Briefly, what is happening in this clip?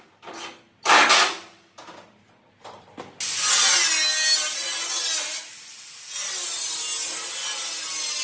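Small clicks and rattles of parts being handled.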